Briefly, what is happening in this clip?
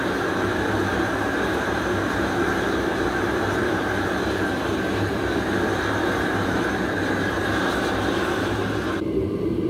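Propane torch and gas furnace burner running with a loud, steady rushing hiss while melting a zinc anode in a cast iron pan.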